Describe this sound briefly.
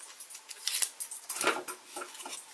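Paper protective backing being picked and peeled off a clear acrylic stamping block with the fingers: irregular scratching, rustling and small clicks of nails and paper on the acrylic.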